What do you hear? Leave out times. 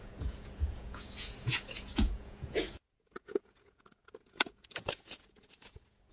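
Gloved hands handling Pokémon card tins and card packaging.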